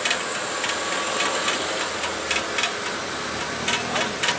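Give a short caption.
Vehicle engines running steadily at the roadside while a tow truck pulls a bus.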